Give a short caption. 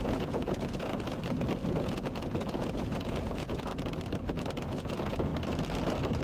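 Heavy rain and hail pelting a vehicle's roof and windshield during a severe thunderstorm, heard from inside the car: a loud, steady, dense patter of countless small impacts.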